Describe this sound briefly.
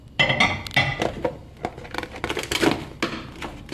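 A plastic lid is put onto a plastic food-storage container and pressed shut.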